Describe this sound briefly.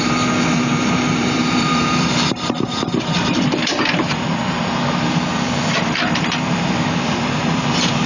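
New Holland Kobelco E80B midi excavator's diesel engine running steadily under digging load, with scattered sharp knocks and scrapes as the bucket cuts into and dumps soil.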